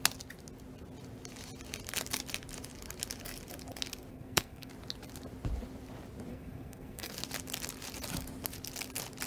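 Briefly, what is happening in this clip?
Clear plastic bag crinkling and being torn open by hand, in irregular bursts of crackling with a few sharp clicks.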